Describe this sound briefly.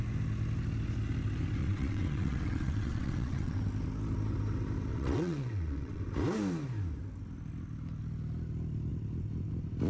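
2010 Suzuki GSX1300 B-King's inline-four engine idling through its aftermarket Yoshimura silencers.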